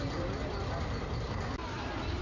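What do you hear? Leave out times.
Steady low rumble of a ferry launch's engine, with people's voices over it and one sharp knock a little before the midpoint.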